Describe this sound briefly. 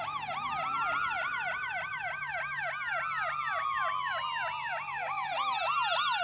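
Police sirens.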